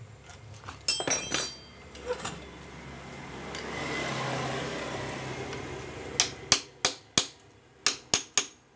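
Metal hand tools clinking and knocking during a scooter engine teardown: a few clinks about a second in, a hiss that swells and fades in the middle, then a quick run of about seven sharp metallic taps with a short ring.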